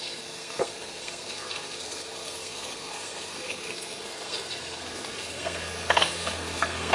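Soft, wet, sticky handling sounds of fingers packing chili-and-herb paste into a catfish, with a few small clicks. A low hum comes in about five seconds in, and a couple of sharper knocks follow near the end.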